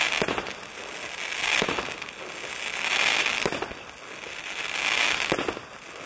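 64-shot, 30 mm angled firework cake (Klásek CF643Z) firing: four sharp reports about two seconds apart, with a hiss of burning stars swelling between them.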